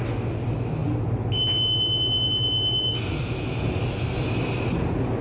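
Train door warning beep on a commuter electric multiple unit: one steady high tone, about a second and a half long, that cuts off abruptly. It sounds over the train's low steady hum while the train stands at the station.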